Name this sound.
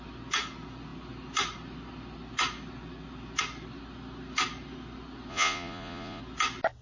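metronome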